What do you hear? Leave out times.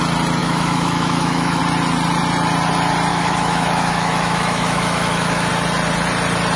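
Small engine driving a floating fish-feed pellet extruder, running at a steady speed as the machine turns out pellets.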